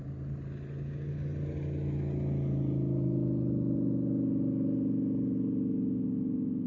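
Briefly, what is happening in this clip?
Jet boat engines running past on the river, one after another.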